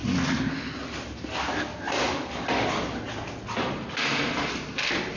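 A person's footsteps, about two steps a second, a run of short knocks that grows fainter toward the end.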